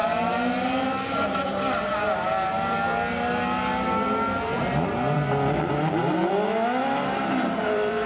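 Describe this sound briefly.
Two four-cylinder cars, a Honda Civic and an Acura RSX, accelerating hard side by side in a drag race.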